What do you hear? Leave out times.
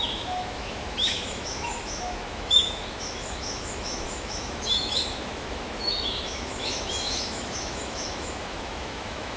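Woodland birdsong.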